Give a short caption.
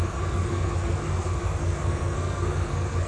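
First Wessex double-decker bus 32329 under way, heard from inside the lower deck: a steady, loud, low engine rumble with a faint high whine above it.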